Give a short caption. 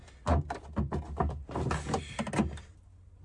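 Screwdriver being knocked and levered against the fuel pump module in the tank opening.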